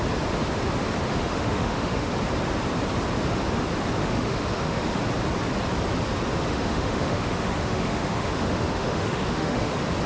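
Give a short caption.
Steady rush of whitewater pouring over a low dam spillway and churning through rapids.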